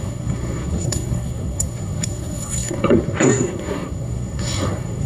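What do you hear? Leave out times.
Metal heater probes and an aluminium plate block being handled and knocked together: light clicks and clinks.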